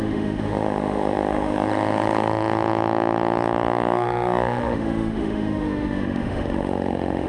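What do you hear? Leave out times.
A 125cc single-cylinder four-stroke pit bike engine under way on the road.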